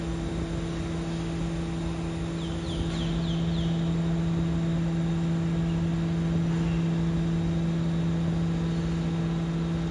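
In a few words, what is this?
garbage truck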